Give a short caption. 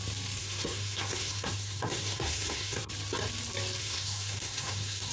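Onion, potatoes and carrots sizzling as they are sautéed in a stainless steel pot, stirred with a metal spoon that clicks and scrapes against the pot many times. A steady low hum runs underneath.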